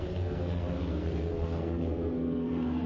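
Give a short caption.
Speedway motorcycles running hard around the dirt oval, their 500 cc single-cylinder methanol engines loud and continuous, the pitch rising and falling as the bikes go through the bends.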